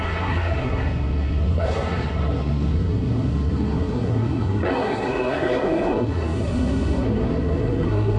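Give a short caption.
Norfolk Southern freight train led by GP59E and GP38-2 EMD diesel locomotives passing close, sounding its air horn in a long, short, long pattern, the grade-crossing warning. The diesel engines run steadily with the rumble of the train underneath.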